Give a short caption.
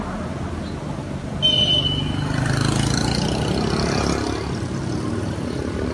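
A vehicle engine running steadily.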